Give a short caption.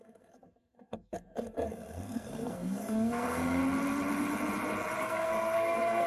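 Electric go-kart with a car alternator as its motor, chain-driven: its whine falls away as the kart slows almost to a stop, with a few knocks.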